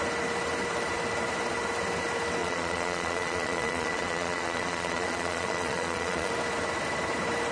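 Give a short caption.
Steady helicopter engine and rotor noise heard from inside the aircraft, a constant rushing with a steady whine on top.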